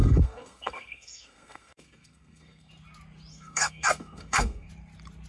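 A low thump at the start, then three sharp taps on a wire cage a little past halfway, as a caged parakeet moves about on the metal mesh.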